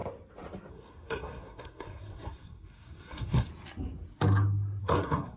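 Small clicks and knocks of a hand and a screwdriver working at an electric water heater thermostat's wire terminal screws, with a brief low hum about four seconds in and a couple of sharper knocks near the end.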